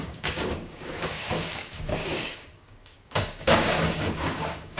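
Packing tape being peeled off a cardboard box in two long pulls, with a short pause about three seconds in.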